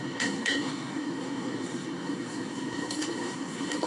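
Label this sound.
fork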